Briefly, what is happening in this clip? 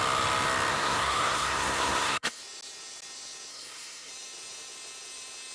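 Ryobi HP brushless impact driver hammering steadily under heavy load as it drives a 5/8-inch by 8-inch lag screw into end-grain wood, until it can drive it no further.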